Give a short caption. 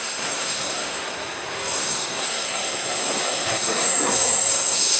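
Autorack cars of a freight train rolling past: a steady, loud noise of steel wheels on the rails.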